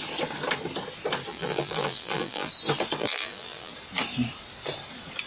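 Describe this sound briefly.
Ratchet wrench clicking in short, irregular runs as the two 8 mm bolts of the rear door's inner handle bracket are undone.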